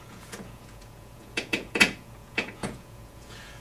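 About six short, sharp clicks and taps, the loudest about halfway through: hand tools and small metal and plastic parts knocking together as a lock nut is set on a hub-carrier bolt of a 1/5-scale RC buggy.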